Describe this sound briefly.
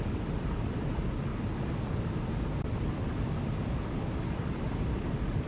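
Steady rush of falling and cascading water from a waterfall.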